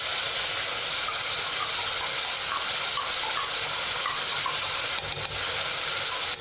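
Chunks of beef and pork sizzling steadily in a pot while tomato paste is scraped in from a can and stirred with a wooden spoon. A few light clicks come near the end.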